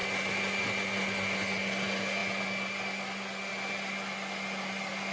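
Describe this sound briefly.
Countertop electric blender running steadily, its motor humming with a high whine as it purées soft watermelon into juice.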